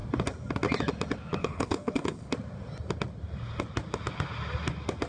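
Aerial firework shells bursting in rapid, irregular succession: many sharp bangs and cracks a second over a continuous low rumble.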